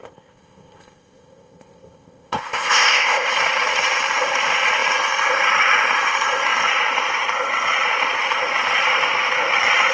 Gramophone, old record player, motor noise, surface static, start stop scratches, pops (2012)
Old, portable gramophone player, motor noise, surface static, various scratches on a 78 record. Sony M10. 2012.
surface-noise, record, gramophone, phonograph, scratch